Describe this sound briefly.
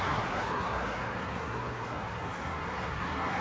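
Road traffic passing close by.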